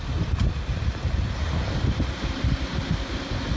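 Wind buffeting the microphone in uneven gusts, over a low steady hum of a distant jet's engines on the airfield.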